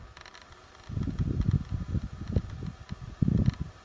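Low, irregular rumble of wind and handling noise on a handheld camera's microphone.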